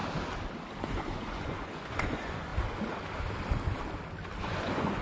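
Wind buffeting the microphone over small waves washing onto a beach, a steady rushing noise, with one sharp click about two seconds in.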